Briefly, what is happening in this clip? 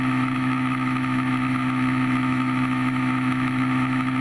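Yamaha motorcycle engine running steadily at cruising speed, heard from the rider's seat.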